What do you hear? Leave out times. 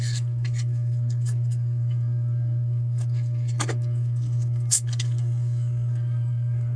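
A loud, steady low hum throughout, with faint clicks of eating utensils against a bowl and a few short eating noises.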